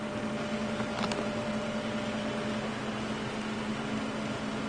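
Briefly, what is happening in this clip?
A steady machine hum.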